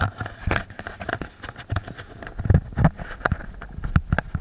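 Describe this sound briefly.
Fat bike ridden over a snowy trail: irregular knocks and rattles as it bumps along, over a rough steady noise of the tyres on snow.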